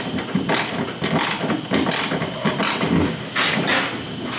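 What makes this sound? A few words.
ratcheting screwdriver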